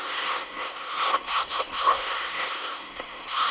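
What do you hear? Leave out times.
A box elder bowl blank being worked on a wood lathe.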